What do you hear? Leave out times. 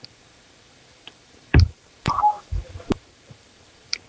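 A handful of brief, scattered clicks and small knocks, about five in all, with dead silence between them.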